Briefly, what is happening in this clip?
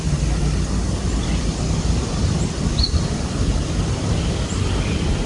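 Outdoor ambience: a steady low rumble with a few short, faint bird chirps.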